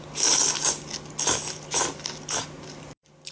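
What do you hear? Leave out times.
Close-up mouth sounds of a person eating noodle soup: slurps, chewing and lip smacks in short, irregular bursts.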